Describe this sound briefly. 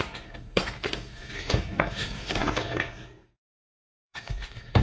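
A deck of tarot cards being shuffled by hand: a rapid run of papery clicks and slaps as the cards are worked.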